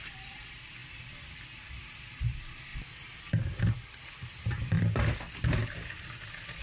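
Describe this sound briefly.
Tap water running into a steel colander of beans as they are rinsed and stirred by hand, with irregular knocks and clunks of the metal colander and bowl against the steel sink.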